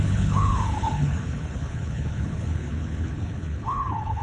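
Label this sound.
zebra dove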